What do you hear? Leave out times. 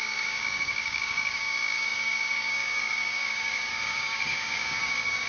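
Hirobo Sceadu Evolution 50 nitro RC helicopter, with its O.S. .50 SX Hyper glow engine, running steadily at hovering speed with a constant high whine.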